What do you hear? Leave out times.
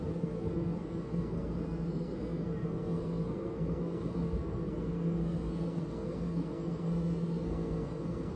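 A Keihan 2600-series electric train standing at the platform, its on-board equipment giving off a steady hum with two constant pitches.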